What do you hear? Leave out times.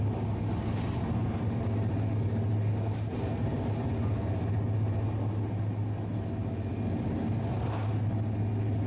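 Inside a Shatabdi Express passenger coach running at about 150 km/h: a steady loud rumble of wheels on rail under a constant low hum, with a few faint clicks and rattles here and there.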